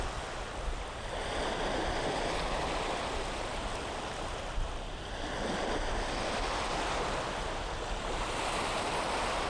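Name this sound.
ocean waves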